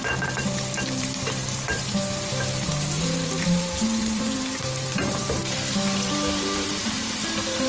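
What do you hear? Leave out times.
Ground meat and diced onions sizzling as they fry in a nonstick pan, stirred with a spatula that knocks against the pan a few times.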